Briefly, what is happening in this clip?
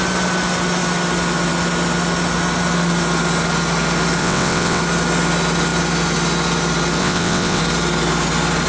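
Wood-Mizer LT35 portable band sawmill running, its band blade cutting through an American chestnut log with a steady high whine over the engine.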